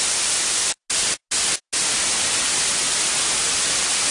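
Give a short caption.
Analogue TV static hiss.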